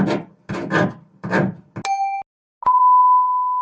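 A run of rasping bursts about half a second apart, then a short beep about two seconds in, then a click and a steady high test tone, the kind played with colour bars, starting about three seconds in.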